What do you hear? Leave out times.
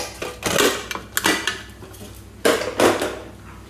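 Metal tin box being handled and opened: a string of metallic clanks, clinks and rattles as the lid comes off and knocks against the tin.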